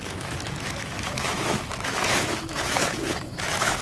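Clear plastic bag crinkling as it is handled and opened by hand, in irregular rustles.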